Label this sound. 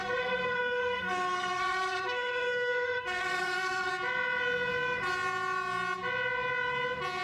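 siren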